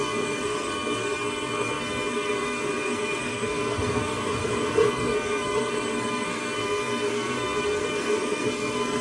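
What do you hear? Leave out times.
Steady electrical hum made of many layered steady tones, unchanging throughout.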